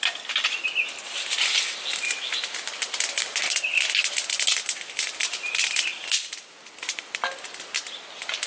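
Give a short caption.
Dry sticks being handled and snapped beside a small wood fire: irregular sharp cracks and clicks with rustling of dry twigs and leaves between them.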